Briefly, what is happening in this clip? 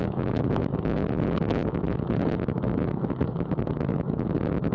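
Steady wind rush and rolling road noise on a moving bicycle's Garmin VIRB action-camera microphone, heaviest in the low end.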